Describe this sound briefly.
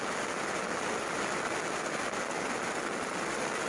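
Heavy rain falling steadily, pattering on banana leaves and on the umbrella overhead.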